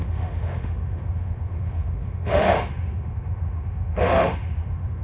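Horse snorting twice: two short, noisy blows through the nostrils about a second and a half apart, over a steady low rumble.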